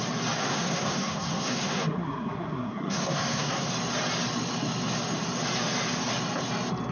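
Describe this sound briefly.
Water running from a tap into a steel sink.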